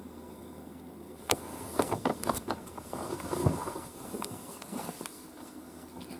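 A run of sharp clicks and knocks about one to two and a half seconds in, followed by rustling handling noise and a few fainter knocks, over a steady low hum.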